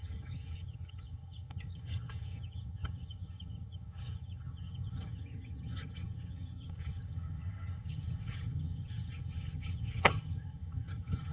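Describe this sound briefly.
A large kitchen knife slicing and scraping through raw chicken wings on a wooden chopping block, in many short strokes.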